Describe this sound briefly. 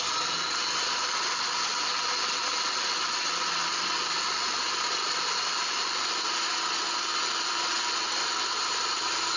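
A homemade drill press's 12 V DC drill motor drilling a wooden strip, running with a steady whine.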